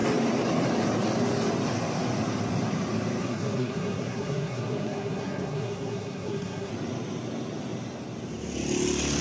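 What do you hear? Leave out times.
A motor vehicle passing on the road.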